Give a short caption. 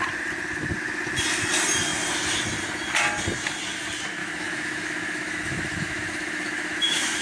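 Automatic cross-cut saw with a pneumatic clamp running with a steady hum while it cuts lumber slabs into firewood.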